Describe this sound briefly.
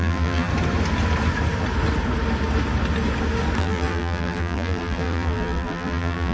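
Diesel engine of a heavy tracked bulldozer running steadily under load. Faint squealing tones drift up and down over the engine, and there are a couple of sharp metallic clanks later on.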